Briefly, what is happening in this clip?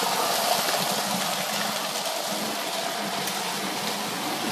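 Lionel O gauge toy trains and accessories at work.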